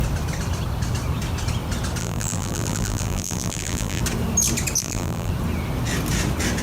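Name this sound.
bird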